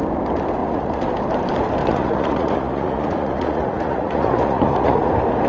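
Steady rushing outdoor background noise, with a couple of faint knocks a little after four and a half seconds in.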